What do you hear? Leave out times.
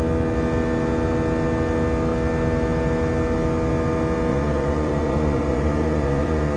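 The IAE V2500 turbofan engines of an Airbus A319 in climb thrust, heard from inside the cabin. A steady rumbling roar is overlaid by a chord of several level, unwavering tones, the multi-tone 'engine symphony' of these engines.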